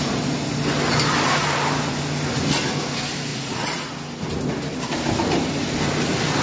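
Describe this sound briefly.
A line of mechanical stamping presses working sheet metal.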